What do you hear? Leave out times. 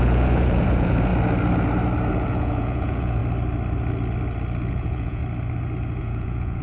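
Ursus C-355 tractor's four-cylinder diesel engine running steadily under load while pulling a field cultivator.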